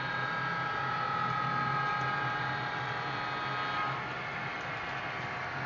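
Model diesel locomotive running, a steady hum of several tones over a low drone. The tones fade about four seconds in, and a short higher tone sounds near the end.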